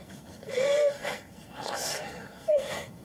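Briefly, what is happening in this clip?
A boy crying: breathy gasping breaths and a few short, high-pitched sobs.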